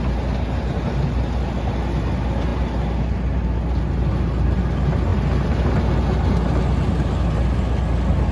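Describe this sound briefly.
John Deere combine running steadily.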